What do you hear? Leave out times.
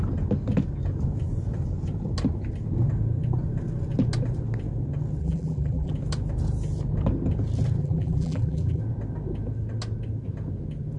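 Car engine and tyre rumble heard from inside the cabin while driving: a steady low rumble with scattered light clicks and knocks.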